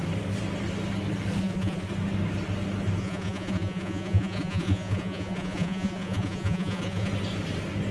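Electric heating mantle under a large glass round-bottom flask giving a steady low electrical hum, over a faint even hiss.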